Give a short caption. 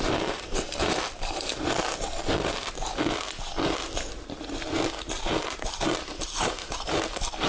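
Close-miked chewing of crushed shaved ice in the mouth.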